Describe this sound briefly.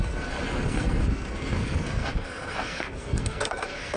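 Wind buffeting the microphone in a dense low rumble.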